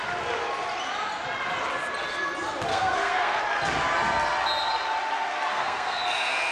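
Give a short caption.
A basketball dribbled on a hardwood gym floor during live play, among the many overlapping voices of spectators and players.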